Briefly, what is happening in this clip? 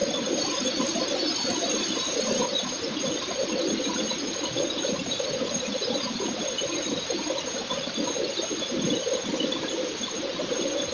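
Waterfall rushing steadily under a loud, shrill insect chorus.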